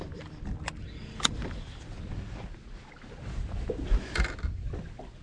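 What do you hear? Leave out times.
Scattered clicks, knocks and clatter of gear being handled on a bass boat's deck, over low wind and water noise.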